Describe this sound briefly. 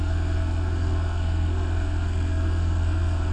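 Piston engine and propeller of a single-engine light aircraft running steadily in flight, heard inside the cockpit as an unchanging low hum with a stack of even overtones.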